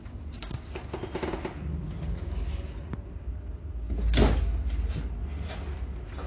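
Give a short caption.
Two cats scuffling, one swatting at the other: irregular soft knocks, rustling and scratching of paws and claws on a cardboard scratcher.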